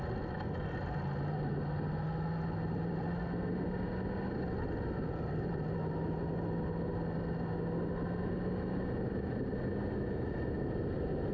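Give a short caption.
Yamaha MT-10's inline-four engine running at road speed under a loud, steady rush of wind on the microphone.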